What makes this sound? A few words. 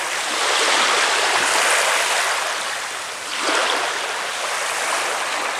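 waves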